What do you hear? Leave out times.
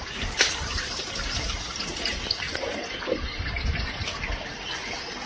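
Water splashing and dripping in a small garden fish pond being cleaned by hand.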